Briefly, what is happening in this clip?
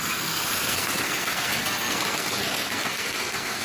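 Märklin HO model train running along the track with a steady hum underneath.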